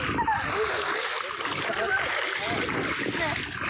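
Feet splashing and sloshing through shallow river water as children wade.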